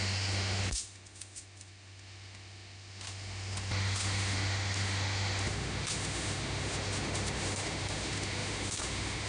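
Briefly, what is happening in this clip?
Dry branches and twigs being gathered and dropped onto a pile: scattered sharp cracks, snaps and rustles over a low steady hum.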